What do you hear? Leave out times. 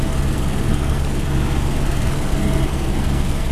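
Eurocopter AS350 B2 Écureuil helicopter heard from inside the cabin: the steady, loud drone of its turbine engine and main rotor running at flight power.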